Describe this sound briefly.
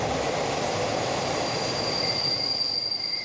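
Passenger train hauled by a diesel-electric locomotive (QSY 5218) pulling into a station.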